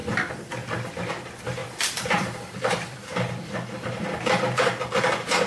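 Screwdriver turning a screw out of a microwave oven's sheet-metal chassis: a run of small irregular clicks and scrapes, about two a second.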